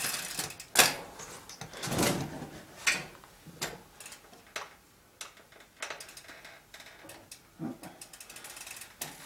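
Irregular knocks, scrapes and clicks of equipment being handled as a plastic bucket is set under the electric wood chipper's outlet and the rider mounts the bicycle that drives the generator. The sharpest knock comes about a second in.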